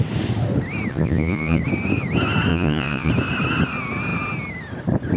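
Wind buffeting the microphone on a boat's bow at sea, with a wavering high-pitched whistle that starts about half a second in and briefly drops out near the end.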